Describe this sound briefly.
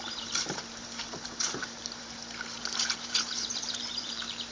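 Water running from a garden hose into a plastic tub.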